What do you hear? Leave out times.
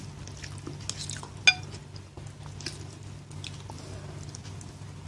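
Person eating spicy instant noodle soup.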